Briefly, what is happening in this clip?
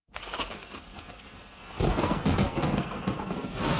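Thunder.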